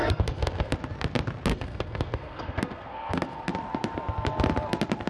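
Fireworks display going off: a rapid, irregular volley of sharp bangs and crackles, several a second. From a little past halfway, a steady high tone is held over the bangs.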